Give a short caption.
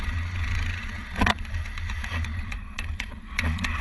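Wind buffeting the microphone of an action camera on a mountain bike moving along a paved road: a constant, heavy low rumble.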